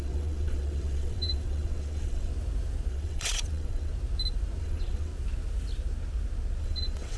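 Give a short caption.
Sony a7III mirrorless camera in use.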